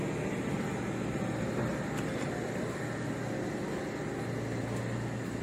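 Steady low rumble of heavy construction machinery, a diesel engine running without change.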